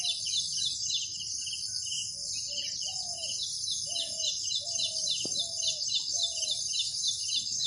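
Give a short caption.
A steady high-pitched chorus of insects, finely pulsing throughout, with a bird giving several runs of short, low, repeated calls.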